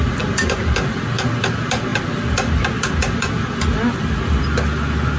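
A cooking utensil clicking and scraping against a pan while bananas are stirred in butter over low heat, in irregular sharp taps about two or three a second.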